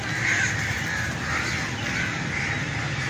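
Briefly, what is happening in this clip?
A flock of crows cawing, many harsh calls following one another with little pause.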